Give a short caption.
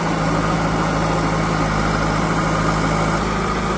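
Diesel engine of farm or earth-moving machinery running steadily.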